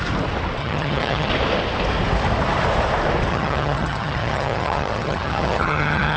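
Wind buffeting the microphone with a steady rumble, over sea waves washing against a breakwater.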